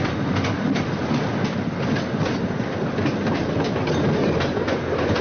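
Miniature ride-on train rolling along its track: a steady running rumble with repeated clicks of the wheels over the rail joints.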